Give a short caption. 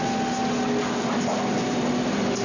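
Rotary-press garbage truck running at a standstill.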